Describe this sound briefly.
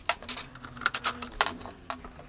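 Scattered clicks, knocks and plastic rattles as a cordless drill-driver takes screws out of a scooter's plastic front cowl and the cowl is worked loose.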